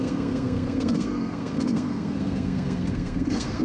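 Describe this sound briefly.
Yamaha YZ125 two-stroke dirt bike engine being ridden, revs rising and falling with the throttle over rough ground, with scattered clatter and ticks.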